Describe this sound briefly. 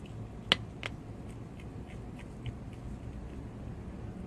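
Prairie dog gnawing a dry green pellet treat: a run of small crisp crunches.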